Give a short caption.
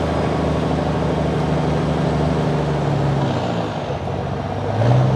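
Diesel engine of a MAN 8x8 truck trial truck working under load as it crawls over a dirt mound, the revs rising and falling several times.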